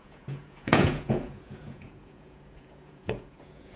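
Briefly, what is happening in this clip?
Handling noise from a phone pressed against plush toys and a fabric blanket: several short rustles and bumps.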